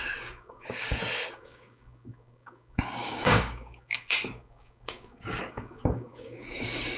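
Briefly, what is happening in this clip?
Scattered sharp clicks and knocks as a small painted panel is handled on a wooden desk and a paint marker is uncapped.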